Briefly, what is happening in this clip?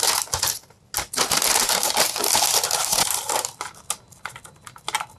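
Sheet of baking parchment being folded and creased by hand to line a metal loaf tin.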